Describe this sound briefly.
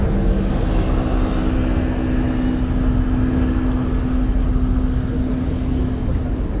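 Road traffic at a busy city crossing: cars and double-decker buses passing, a steady rumble of engines and tyres.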